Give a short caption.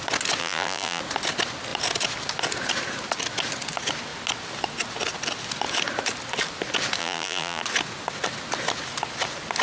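Morakniv 2000 knife's razor-sharp Scandinavian-ground blade carving a wooden stick.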